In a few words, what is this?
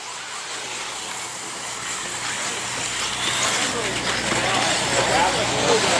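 RC car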